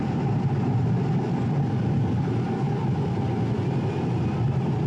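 Loud, steady din of a street procession: crowd noise mixed with a low rumble of vehicle engines.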